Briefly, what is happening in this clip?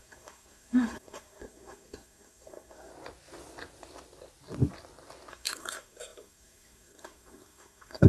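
Close-miked chewing of a deep-fried twisted donut with a crumble topping: soft mouth sounds and small clicks.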